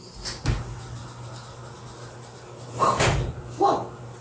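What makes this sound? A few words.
oven door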